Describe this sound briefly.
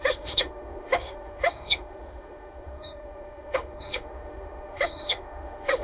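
Peregrine falcon calling: about a dozen short, harsh calls, singly or in quick pairs, over a steady low hum.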